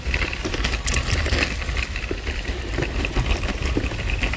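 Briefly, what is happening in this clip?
Irregular crunching and clicking of a kick-propelled ride moving along a road, with a steady low wind rumble on the microphone.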